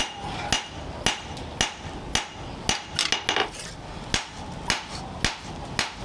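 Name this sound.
hammer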